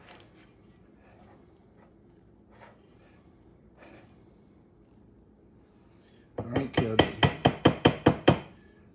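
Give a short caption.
A spatula scrapes cake batter around in metal round cake pans.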